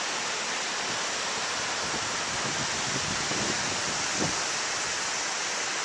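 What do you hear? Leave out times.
Ocean surf breaking and washing up the beach, a steady, even rush of water.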